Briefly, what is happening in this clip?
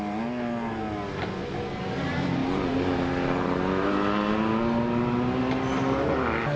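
Small rear-engined Fiat 500-based race car driven flat out through a slalom, its engine pitch climbing hard and dropping again many times as it accelerates, lifts and changes gear.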